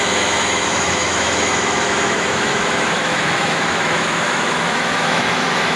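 Kubota MU5501 tractor's four-cylinder diesel engine running steadily, heard up close.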